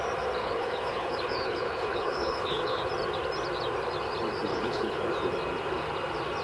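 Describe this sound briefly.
Boeing 737-800's CFM56 jet engines running at low power as the airliner rolls slowly after landing.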